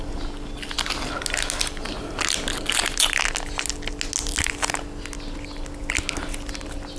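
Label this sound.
vegetable tearing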